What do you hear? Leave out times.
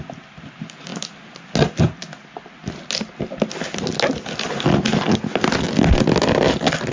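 A knife cutting and scraping along the packing-taped seam of a cardboard shipping box.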